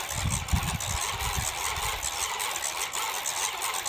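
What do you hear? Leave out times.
The plastic gearbox of a toy solar helicopter whirs steadily as its rotor is cranked round by hand. The cranking spins the small DC motor as a generator into a 39-ohm resistor.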